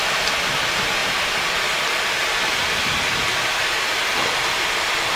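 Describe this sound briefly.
Steady rushing cockpit noise of a Boeing 737-800 rolling along the runway after touchdown: engine and airflow noise heard from the flight deck.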